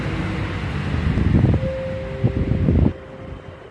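Outdoor street ambience with wind buffeting the microphone in low rumbling gusts, the strongest about two and three seconds in. The noise drops off abruptly just after three seconds. Two faint steady tones sound underneath in the second half.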